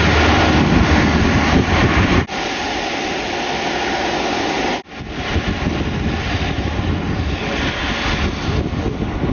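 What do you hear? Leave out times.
Wind buffeting the microphone over a steady outdoor rush.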